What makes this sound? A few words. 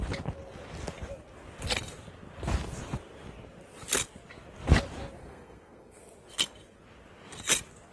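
cutting foliage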